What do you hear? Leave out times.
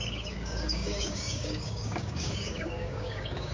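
Caged songbirds in a bird market giving scattered short chirps, a few times, over a steady low rumble of background noise.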